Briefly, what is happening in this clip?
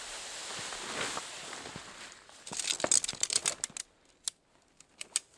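Tent fabric and groundsheet rustling and crinkling as a tent is unpacked and spread out.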